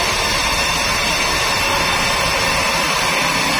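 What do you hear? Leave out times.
Sawmill band saw running steadily as it cuts a meranti log on the carriage: a constant high whine over a hiss.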